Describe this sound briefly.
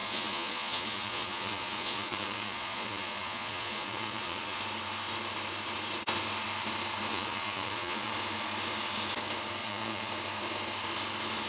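Sandblaster's blast gun spraying abrasive media onto rusty steel inside a blast cabinet: a steady hiss of compressed air and grit, with a steady low hum underneath and a few faint clicks.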